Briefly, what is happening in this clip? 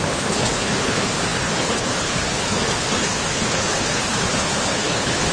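Sea surf washing against a rocky shore: a steady, even hiss of small breaking waves.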